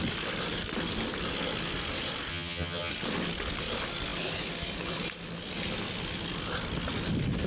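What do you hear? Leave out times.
Single-speed Surly mountain bike being ridden on a dirt trail.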